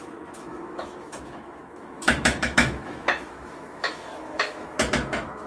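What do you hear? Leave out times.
A wooden spatula knocking against an enamel pot as rice is spread in a layer for plov.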